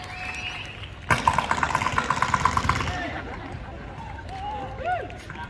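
Performers' voices carried over a stage sound system, with a sudden rapid rattling pulse of about eight beats a second that starts about a second in and lasts nearly two seconds.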